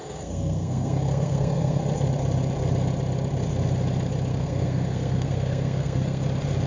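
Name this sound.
tractor engine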